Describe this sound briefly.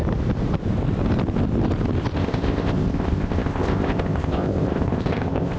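Wind buffeting the microphone of an action camera mounted outside a moving car: a loud, steady low rush with brief crackles.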